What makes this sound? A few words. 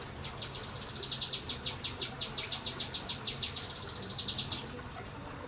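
leafbird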